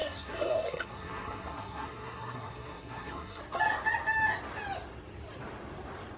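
A rooster crowing twice: one crow ending about half a second in, another about three and a half seconds in.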